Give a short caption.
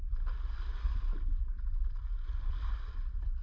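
Wind buffeting the microphone under a steady low rumble.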